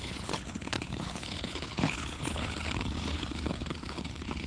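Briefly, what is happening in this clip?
Ice skate blades scraping and gliding over snow-dusted ice: a steady hiss broken by scattered small clicks and crunches.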